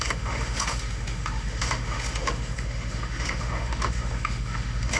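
Water from a pump spattering and splashing as someone rinses off, with irregular crackling drips over a steady low hum.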